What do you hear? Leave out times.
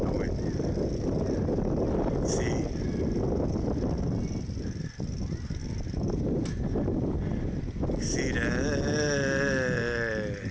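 Wind buffeting the phone's microphone as a bicycle rolls along a path, a loud steady rush with a few light clicks and knocks.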